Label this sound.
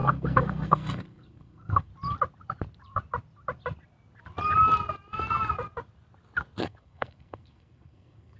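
chicken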